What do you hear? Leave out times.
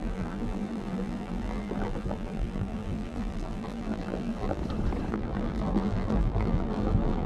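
Mountain bike riding along a dirt woodland singletrack.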